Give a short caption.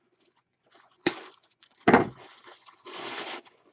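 Wire cutters snipping through the wired stem of an artificial floral pick.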